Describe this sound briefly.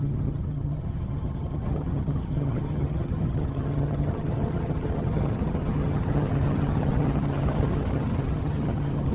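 Kawasaki ZX-9R's inline-four engine pulling hard under acceleration, its note climbing several times as it goes up through the gears, under heavy wind rush on the microphone.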